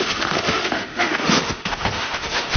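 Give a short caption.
Stiff brown wrapping paper and corrugated cardboard crinkling and rustling as they are torn and unrolled by hand from a new engine cylinder liner.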